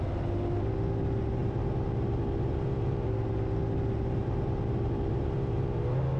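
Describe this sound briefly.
A Mercury 3.0-litre EFI V6 outboard drives a ski boat at speed.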